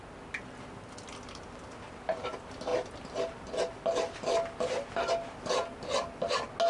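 Wooden spatula scraping thick peanut sauce out of a frying pan into a glass bowl: after a quiet start, a run of short scraping strokes begins about one and a half seconds in, roughly one every half second.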